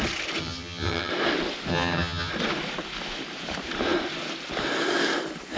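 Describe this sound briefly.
Mountain bike rolling down a dirt forest trail: steady tyre and bike rattle, with about six louder knocks and rushes as it runs over bumps.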